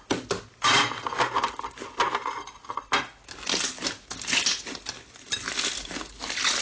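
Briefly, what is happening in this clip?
Slime being squeezed and kneaded by hand, giving loud, dense crackling and popping.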